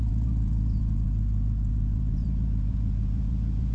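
Small-block V8 of a custom 1948 Chevrolet Fleetline idling steadily through Cherry Bomb mufflers, a deep even exhaust rumble.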